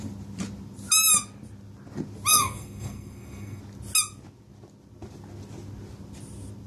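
Yorkshire terrier giving three short, high-pitched yips about a second and a half apart, each rising and falling slightly in pitch.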